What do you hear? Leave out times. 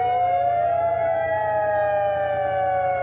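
Tsunami warning sirens wailing: each wail rises quickly.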